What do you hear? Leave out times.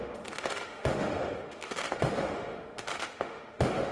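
Daytime fireworks battery.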